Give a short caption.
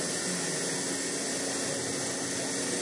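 Machine milking in progress: a steady hiss from the running milking machine.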